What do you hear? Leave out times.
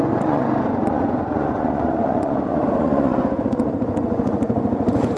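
Kawasaki KLR650's single-cylinder engine running as the bike rides slowly, its pitch rising and falling with the throttle.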